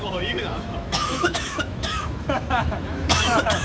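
Passersby talking close by, broken by two short noisy bursts, over a low steady city traffic rumble.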